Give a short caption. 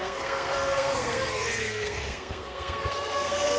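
Racing superbike engines passing at speed, their notes sliding down in pitch one after another.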